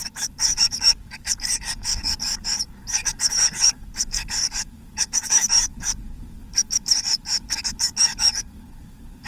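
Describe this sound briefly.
Tit nestlings inside a nest box calling in rapid runs of short, high-pitched, raspy notes, broken by brief pauses. This is the continual begging chatter of a well-grown brood.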